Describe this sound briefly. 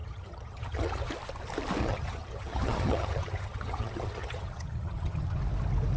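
Water sloshing and lapping in slow, irregular swells.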